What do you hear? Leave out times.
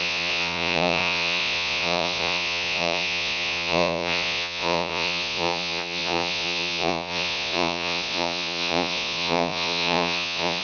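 FS Class 640 steam locomotive venting steam with a steady hiss, from its open cylinder drain cocks.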